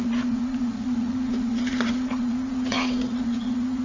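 A steady electrical hum on the recording, one unchanging low tone, from a poor-quality microphone. Faint rustles of trading cards being handled come now and then.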